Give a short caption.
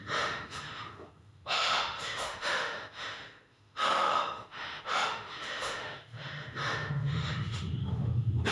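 A man breathing hard and gasping, out of breath from push-ups.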